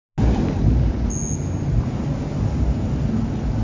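Steady ambient noise of a covered swimming-pool venue, mostly a low rumble, starting just after a moment of silence. A brief high-pitched tone sounds about one and a half seconds in.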